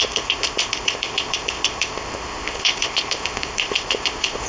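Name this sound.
bird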